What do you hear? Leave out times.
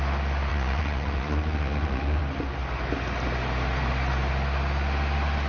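Off-road 4x4 engine pulling under load through a bog.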